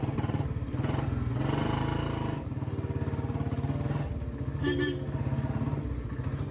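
Royal Enfield Bullet 350's single-cylinder engine running and being revved, picking up twice. The owner says it lacks its usual thumping note because the engine has run out of oil.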